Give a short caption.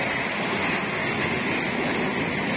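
An ÖBB Railjet passenger train passing on the near track.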